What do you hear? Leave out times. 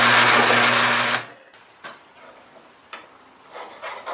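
Drill press running with a steady motor hum, its 3/16-inch bit cutting holes through a knife tang for the handle-scale fasteners.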